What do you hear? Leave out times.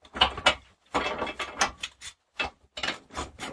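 Socket ratchet clicking in a long fast run as a nut is turned down on a bolt of a steel ATV plow mount.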